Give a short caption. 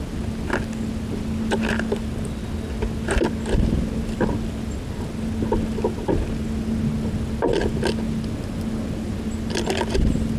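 Tufted titmouse pecking and rummaging in loose birdseed on the floor of a small enclosed feeder, heard as sharp taps and rustles at irregular intervals.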